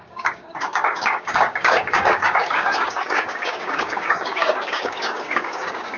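Audience applauding: many hands clapping in a dense, continuous patter that starts about half a second in.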